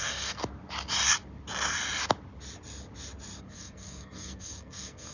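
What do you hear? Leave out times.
Sandpaper rubbed by hand on a plastic model-kit part.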